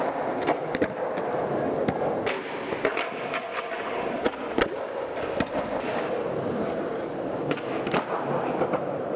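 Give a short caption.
Skateboard wheels rolling on concrete, broken by repeated sharp clacks of tails popping and boards slapping down as skaters attempt tricks.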